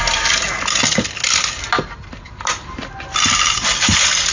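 Small metal screws rattling and clinking inside a FUMA FA-560 automatic screw feeder, in short bursts with sharp clicks. A longer rattle comes near the end as the machine is tilted and the screws shift inside it.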